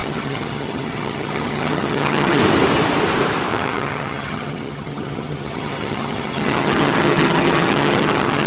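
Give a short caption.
Ocean waves breaking and washing in.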